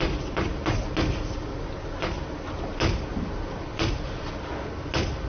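A series of about eight sharp, irregularly spaced taps of writing on a board, made while a parse tree is drawn out.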